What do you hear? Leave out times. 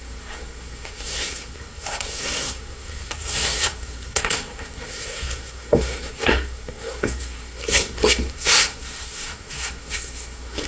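Plywood organ-kit parts being handled on a wooden workbench: rubbing and sliding, with a string of knocks and clatters as the pieces are lifted apart and set down, the loudest knocks coming in a quick cluster late on.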